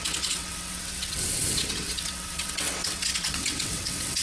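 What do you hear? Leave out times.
Computer keyboard keys being typed: short runs of quick, fairly faint key clicks with brief pauses between them.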